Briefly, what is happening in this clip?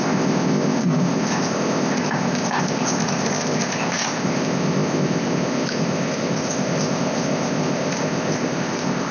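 A steady low mechanical hum, like a fan motor, under faint clicks and scrapes of a spoon in a plastic food container as someone eats.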